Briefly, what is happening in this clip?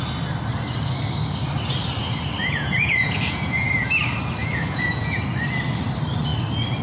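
Small birds chirping and calling over a steady low outdoor rumble.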